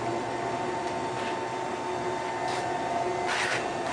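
Motor-driven turntable of an oar-shaft wind-resistance test rig spinning a rowing oar shaft at about 50 RPM: a steady motor hum with faint tones, and a whoosh of the shaft through the air about once a second, loudest near the end.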